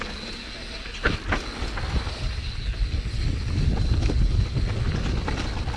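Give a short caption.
Mountain bike riding over rough singletrack, heard as a heavy, fluctuating rumble of wind on the microphone with tyre and trail noise, and a few sharp knocks from the bike over bumps.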